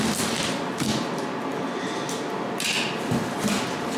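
Cardboard shipping box being opened by hand: scattered knocks and taps on the cardboard, the sharpest right at the start, with a short rustling rasp about three seconds in as the seam is worked open.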